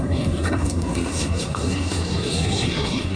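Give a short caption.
A Shiba Inu licking and smacking its mouth as dental gel is rubbed onto its teeth with a finger.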